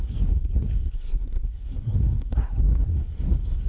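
Wind buffeting an outdoor microphone, a steady low rumble, with a brief faint animal call about two and a half seconds in.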